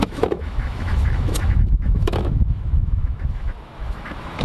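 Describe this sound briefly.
Wind rumbling on a handheld camera's microphone, with a handful of sharp knocks and clicks from handling scattered through it.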